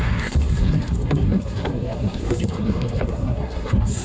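Wind buffeting the microphone on a small boat at sea, an uneven low rumble, with scattered light clicks and knocks.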